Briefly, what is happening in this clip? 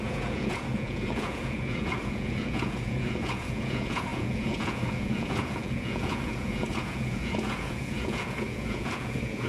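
Gas wok-range burner running steadily under a large aluminium wok, with a constant high whine.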